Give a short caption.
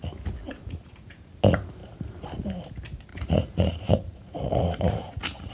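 Boston terrier gnawing on a chew bone: irregular, faint clicks and crunches of its teeth.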